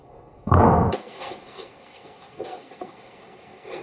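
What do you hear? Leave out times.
A thick 12 oz veg-tan leather strip set down on a cutting mat with a knock.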